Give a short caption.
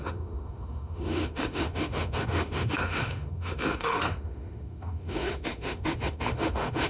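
Kitchen knife peeling and slicing an eggplant on a wooden cutting board: a run of short scraping strokes as the skin comes off in strips, with a few sharp knocks of the blade on the board.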